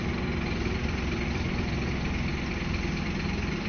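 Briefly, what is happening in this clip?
Scania N230UD double-decker bus's five-cylinder diesel engine and drivetrain heard from the upper deck while riding.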